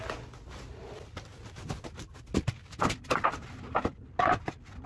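Plastic wrapping rustling as it is pulled off, then loose cedar boards knocking and clattering together several times from about halfway through as they are lifted.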